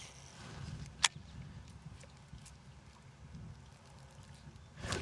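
Low, uneven wind rumble on the microphone over open water, with one sharp click about a second in and a short rush of noise near the end.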